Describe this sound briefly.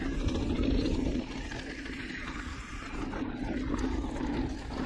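Electric mountain bike riding down a dirt enduro trail.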